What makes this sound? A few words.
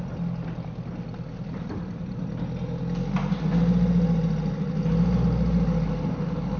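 car engine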